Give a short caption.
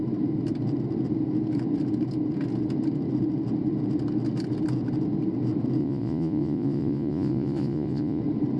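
Jet airliner cabin noise in flight: the engines and rushing air as a steady low drone with a hiss above it.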